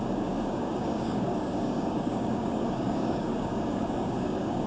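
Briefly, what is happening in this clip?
Steady vehicle noise heard inside a car's cabin, an even noise with no changes.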